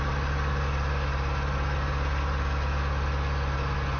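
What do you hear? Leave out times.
Zetor 7245 tractor's four-cylinder diesel engine running at a steady speed while towing a trailer, heard from inside the cab.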